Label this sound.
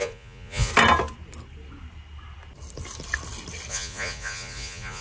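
rice cooker pan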